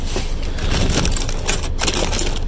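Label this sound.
plastic packaging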